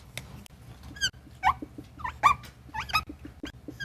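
Dry-erase marker squeaking on a whiteboard while numbers are written: several short, faint squeaks, some sliding in pitch.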